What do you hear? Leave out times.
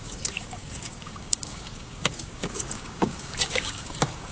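Scattered light knocks and clicks against the side of a small boat, with faint water trickling and splashing, as a hooked nipa-nipa sea snake is hauled up along the hull.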